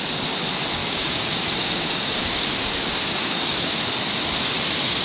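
Steady rushing of a spillway outflow, water tumbling over rocks into the river.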